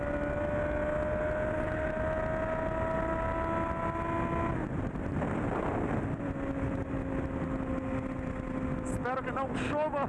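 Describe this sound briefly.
Honda CB600F Hornet's inline-four engine running at highway speed, heard from on the bike over wind and road noise.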